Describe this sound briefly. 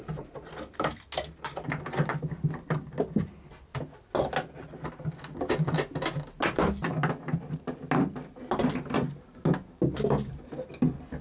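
Luthier's clamps being loosened and taken off a cello: spool clamps around the edge of the top and screw clamps across the ribs. The sound is an irregular run of sharp clicks and knocks of metal clamp parts against each other and against the wooden body.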